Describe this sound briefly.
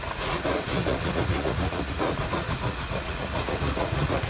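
Wax crayon rubbed rapidly back and forth on thick paper, colouring in a solid area.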